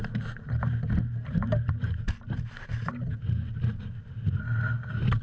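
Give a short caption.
Wind rumbling on the microphone of a camera moving along a dirt trail, with frequent knocks and rattles from bumps along the way.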